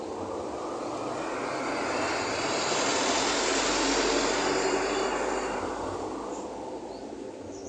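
A passing vehicle: a rushing noise that swells to a peak about halfway through, then fades away.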